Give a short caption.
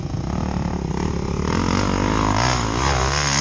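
Enduro motorcycle engine revving under load.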